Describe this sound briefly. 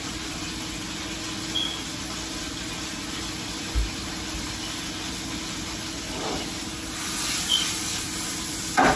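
Shrimp frying in a pan on a gas stove with a faint steady sizzle over a low hum, broken by scattered knocks and clatters of pans and utensils.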